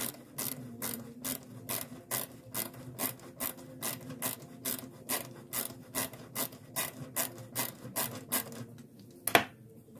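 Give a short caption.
Hand tool working a rusted nut and screw in the wooden frame of an antique buck saw.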